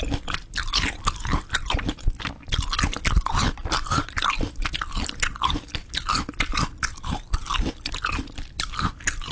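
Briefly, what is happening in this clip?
Close-miked chewing and mouth sounds of yukhoe, Korean seasoned raw beef, being eaten.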